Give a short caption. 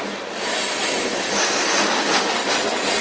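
Loaded steel coal cars of a long freight train rolling past: a steady clatter of wheels on rail, with wheel squeal and scattered clicks as the wheels cross rail joints.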